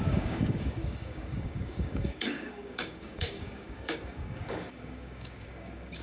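Handling noise on the engine block, then a ratchet wrench clicking in sharp single ticks, about two a second, as a connecting-rod cap bolt on the crankshaft is run down.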